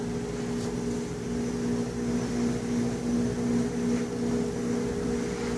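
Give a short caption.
Terrarium waterfall pump and fogging system running: a steady low electrical hum under a faint hiss of trickling water.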